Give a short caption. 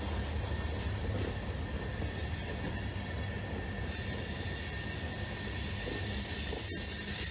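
Freight cars of a mixed manifest train rolling past at close range: a steady rumble of steel wheels on rail.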